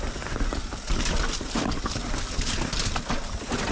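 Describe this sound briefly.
Mountain bike descending a rough forest trail, heard from the bike: tyres rolling over dirt, roots and stones, with the bike rattling and clattering over every bump. Wind buffets the microphone throughout.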